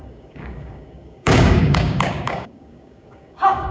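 A quick run of about four sharp thuds starting about one and a half seconds in, echoing in a large hall: a volleyball player's spike-approach steps and take-off on a wooden gym floor. A shorter sharp sound follows near the end.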